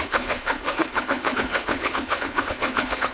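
Comptometer mechanical calculator keys pressed down over and over in quick succession, a fast even run of mechanical clacks at about six a second. The same number is being entered again and again to multiply by repeated addition.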